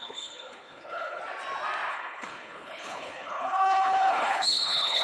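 Indoor basketball game sounds in a gym hall: voices calling out, shoes squeaking and the ball bouncing on the hardwood. Near the end a steady high whistle sounds as play stops.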